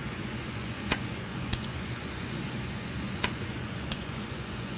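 Steady faint hiss with a few light clicks spread through it, from a hand solder sucker and soldering tip being worked while clearing solder from the connector's pin holes on a circuit board.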